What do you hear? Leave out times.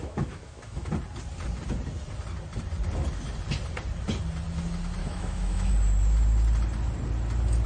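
London bus on the move, heard from inside: a steady low engine and road rumble with scattered rattles and knocks.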